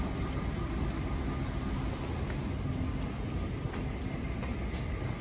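City street traffic noise: a diesel route bus drives past with a steady low engine hum, and a few faint clicks come near the end.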